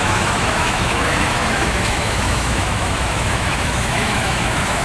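Steady background hubbub of a crowded outdoor plaza: indistinct voices of many passers-by blended into an even hiss over a low rumble.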